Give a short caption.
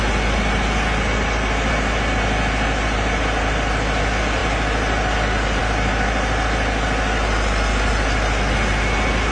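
Massey Ferguson 385 tractor's four-cylinder diesel engine running steadily under load, pulling a rotavator through the soil.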